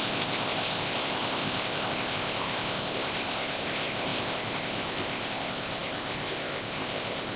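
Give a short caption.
Mountain stream water rushing steadily over rocks and a shallow sandy bed.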